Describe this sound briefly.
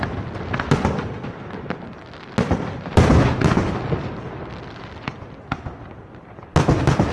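Aerial fireworks shells from a professional display bursting overhead.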